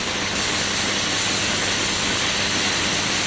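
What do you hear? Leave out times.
Flux-core (gasless) welding arc from a Parkside PIFDS 120 A1 inverter welder, a loud, steady hiss as a continuous bead is run on steel.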